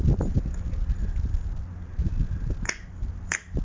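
A broken aluminium piston being handled on a concrete floor: a steady low rumble and small knocks, with two sharp clicks about three and three and a half seconds in.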